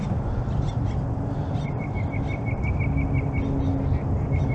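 Small birds calling: a few quick chirps at first, then from about halfway a rapid run of short, evenly repeated notes, about six a second, over a steady low rumble.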